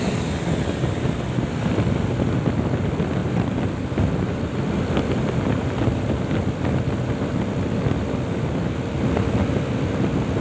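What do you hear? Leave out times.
Heavy wind rushing over the microphone of a motorcycle ridden at highway speed, with the bike's engine and road noise running steadily underneath.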